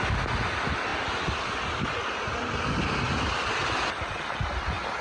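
Whole crabs deep-frying in a wide pan of hot oil: a steady, loud sizzle and bubbling. There is a short knock about half a second in, and about four seconds in the sizzle drops abruptly to a slightly quieter level.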